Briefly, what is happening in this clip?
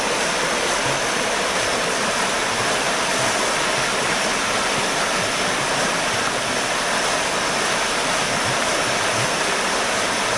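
River rapids: water rushing over rocks in a steady, even rush.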